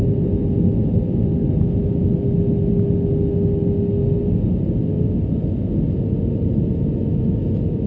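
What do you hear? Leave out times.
Airbus A320-200 cabin noise on approach: a steady rumble of airflow and jet engines heard beside the wing.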